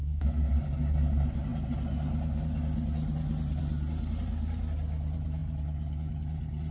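Classic Chevrolet C10 pickup's engine idling steadily with a low, even rumble.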